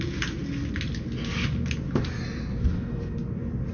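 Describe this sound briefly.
Small plastic toy pieces and wrapper packets being handled on a countertop: scattered light clicks and rustles.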